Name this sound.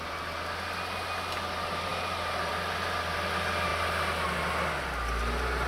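SUV engine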